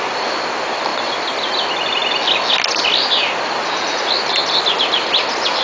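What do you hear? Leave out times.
Chaffinch fledgling and parent calling.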